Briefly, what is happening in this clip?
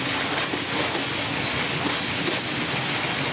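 Loaded freight train of Falls hopper wagons rolling past close by, the wheels clattering steadily over the rail joints.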